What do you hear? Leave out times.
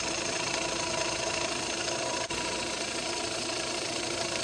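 Wood lathe running with a steady motor hum while a bowl gouge cuts the inside of a spinning wet ambrosia maple bowl, giving a rough, continuous scraping hiss of shavings peeling off. The cutting noise stops briefly several times as the tool comes off the wood.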